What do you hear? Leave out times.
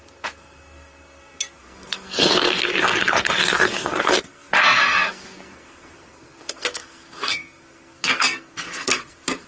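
Glass light bulbs, a metal ladle and a china plate clinking and clattering in a string of short knocks.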